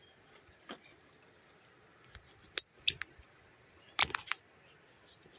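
A few sharp snaps and clicks scattered through otherwise quiet as weeds are pulled up by hand from the grass. The loudest snaps come a little under four and a half seconds in.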